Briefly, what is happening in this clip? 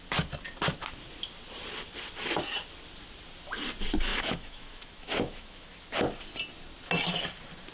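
Cleaver chopping peeled eggplant into thick strips on a wooden chopping block.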